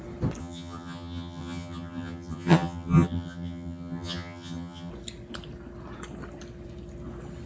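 A person eating soup: soft chewing, with a few short knocks of a metal spoon against a ceramic bowl, the two loudest about half a second apart near the middle.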